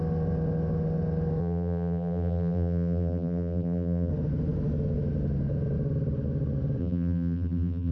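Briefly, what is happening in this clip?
Kawasaki ZX-10R's inline-four engine running at steady cruising revs.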